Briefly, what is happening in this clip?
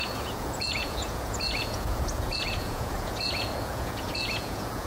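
A bird calling.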